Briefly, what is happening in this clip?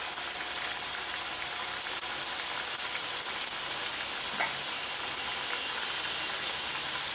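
Bedmi puris deep-frying in hot oil in a kadhai: steady sizzling and bubbling, with a few sharper pops.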